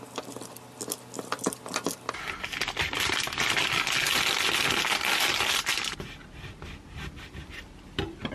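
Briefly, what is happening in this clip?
A wooden spoon stirring and scraping Greek yogurt and blueberries in a glass cup, with light clinks against the glass.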